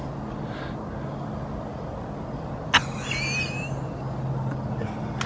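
A steady low mechanical hum, with a sharp click about halfway through followed by a brief wavering high squeak.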